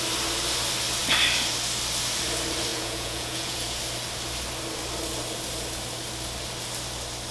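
Waffle batter sizzling with a steady hiss as it is poured onto the hot plates of an electric waffle maker, over a low steady hum.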